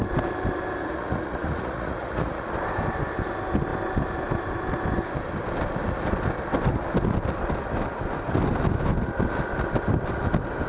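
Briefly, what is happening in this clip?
Yamaha DragStar Classic's V-twin engine running as the motorcycle is ridden, with a low, uneven pulsing beat.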